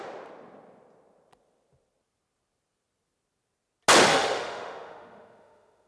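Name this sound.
rifle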